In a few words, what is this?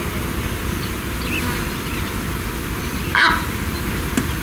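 bird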